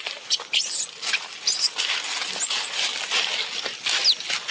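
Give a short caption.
A dense run of short, high-pitched animal chirps and squeaks, some sliding up or down in pitch, mixed with many quick clicks.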